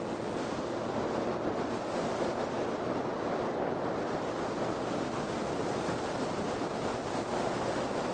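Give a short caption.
Steady rush of wind on the microphone of a motorcycle riding at road speed, with the motorcycle's engine faint beneath it.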